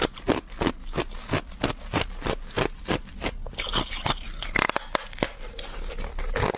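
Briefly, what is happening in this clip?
Ice being bitten and chewed close to the microphone, a fast run of crisp crunches.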